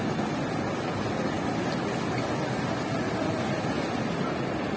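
Zayandeh River water rushing and churning around the stone footing of the Si-o-se-pol bridge, a steady full rush with no break.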